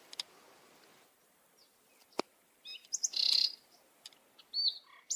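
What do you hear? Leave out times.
Birds chirping.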